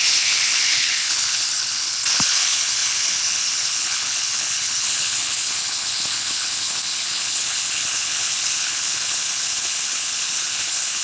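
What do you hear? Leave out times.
Thinly sliced ribeye steaks sizzling on the hot grill plate of a Ninja Woodfire electric grill, a loud steady hiss. A single click comes early, and the hiss jumps abruptly up or down in level several times.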